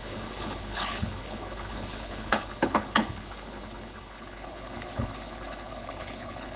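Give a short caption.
Stir-frying: a spatula repeatedly scraping and knocking against the pan over a steady sizzle of frying food.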